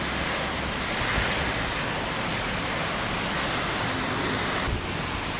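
Heavy storm rain falling steadily, heard as an even hiss, with a brief low thump just after the start.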